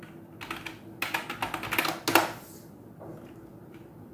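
Typing on a computer keyboard: quick runs of key clicks in the first half, then a lull and a single click near the end.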